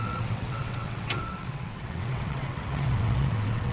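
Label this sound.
backup alarm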